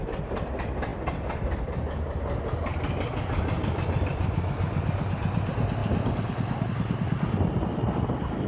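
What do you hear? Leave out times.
Loud, steady engine running and road noise from a vehicle on the move, with a fast even rattle and no break.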